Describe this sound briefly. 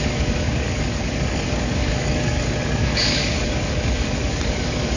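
Heavy site-machinery engine running steadily with a low rumble.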